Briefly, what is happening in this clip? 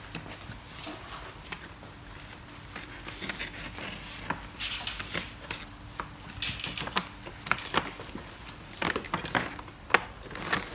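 A cardboard retail box with a plastic window being handled and its top flap opened: scattered clicks, taps and rustles of cardboard and plastic.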